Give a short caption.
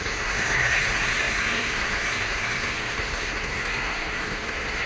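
N-scale model train rolling over Kato Unitrack, picked up by a mini camera riding on the train as a steady rain-like rushing rattle.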